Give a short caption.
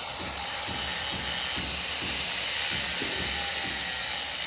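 Angle grinder with its disc grinding down a weld on a steel excavator wheel hub, a steady high-pitched grinding.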